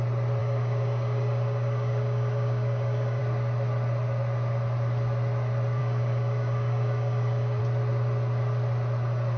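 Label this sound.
lathe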